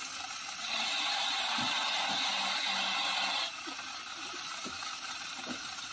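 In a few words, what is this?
log saw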